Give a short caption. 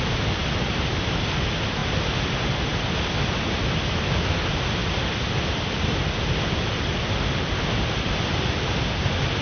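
Large waterfall plunging into a pool below: a steady, unbroken rush of falling and churning water.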